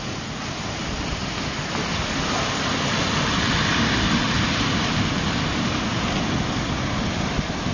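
Sea surf breaking and washing over a rocky shoreline, building to its loudest about halfway through and then staying loud.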